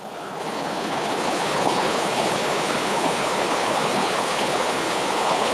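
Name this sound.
flood water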